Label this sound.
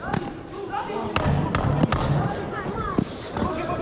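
boxing punches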